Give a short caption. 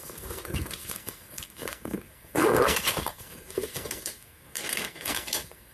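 A leather boot's side zipper being unzipped.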